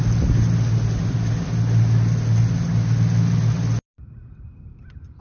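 Mercury outboard motor running steadily at speed, pushing the boat through the water, with a strong low hum and a wash of water and air noise. It cuts off abruptly about three and a half seconds in, leaving only quiet open air with a few faint short sounds.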